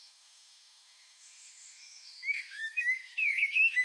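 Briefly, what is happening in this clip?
A songbird singing.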